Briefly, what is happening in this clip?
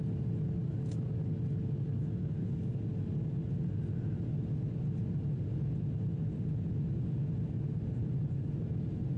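Steady low rumble of jet engines and rushing air heard inside an airliner cabin, climbing shortly after take-off.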